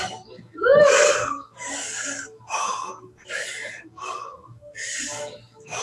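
A man breathing hard during split squats: a loud sighing exhale about a second in, then short breaths in and out at a steady pace, a little more than one a second.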